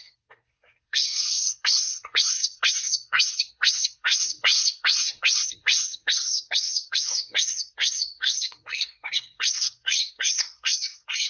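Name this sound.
monkey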